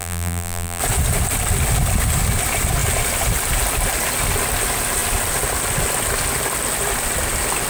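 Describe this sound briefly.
Water trickling and splashing steadily from the outlet pipes of hydroponic lettuce trays into a drainage gutter.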